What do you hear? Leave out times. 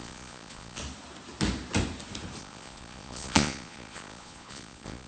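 Repeated heavy thuds and slaps of bodies hitting the mats as aikido partners are thrown and take breakfalls.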